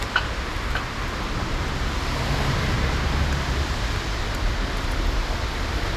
Ascolto il tuo cuore, città. I listen to your heart, city. Several chapters **SCROLL DOWN FOR ALL RECORDINGS** - Evening walk with bottles in the garbage bin in the time of COVID19 Soundwalk
"Evening walk with bottles in the garbage bin in the time of COVID19" Soundwalk
Chapter XCVII of Ascolto il tuo cuore, città. I listen to your heart, city
Thursday, June 4th 2020. Short walk in San Salvario district including discard of bottles waste, eighty-six days after (but day thirty-two of Phase II and day nineteen of Phase IIB and day thirteen of Phase IIC) of emergency disposition due to the epidemic of COVID19.
Start at 6:01 p.m. end at 6:24 p.m. duration of recording 22'45''
The entire path is associated with a synchronized GPS track recorded in the (kml, gpx, kmz) files downloadable here: